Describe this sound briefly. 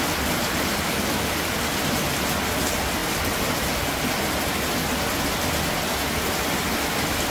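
Steady rain falling, an even hiss of many drops with no single sound standing out.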